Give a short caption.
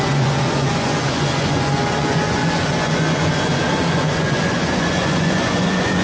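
Jet aircraft on the ground with its engine running: a steady rushing noise over a low hum, with a turbine whine slowly rising in pitch.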